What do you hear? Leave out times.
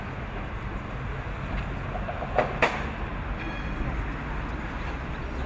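Outdoor city ambience while a crowd stands in silence: a steady low rumble of distant traffic and wind.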